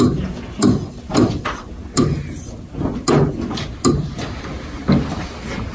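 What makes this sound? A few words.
pen tapping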